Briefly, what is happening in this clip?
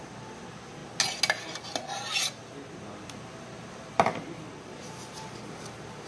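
A metal spoon clinking and scraping against a paper cup and a stainless-steel milk pitcher as milk foam is spooned onto a drink, in a few sharp clicks and short rasping scrapes separated by pauses.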